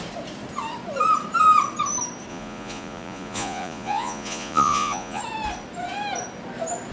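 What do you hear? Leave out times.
Young puppies whining and whimpering.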